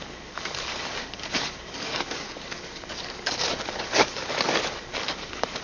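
Dry leaf litter on a woodland floor rustling and crackling in irregular bursts, with a sharper snap about four seconds in.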